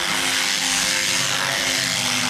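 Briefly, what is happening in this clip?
Electric sheep-shearing machine running with a steady buzz as the clippers cut through fleece.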